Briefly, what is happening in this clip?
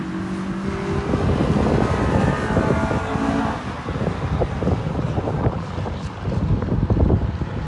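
Street-legal drag cars accelerating down the drag strip, their engines revving up in steps through the gear changes.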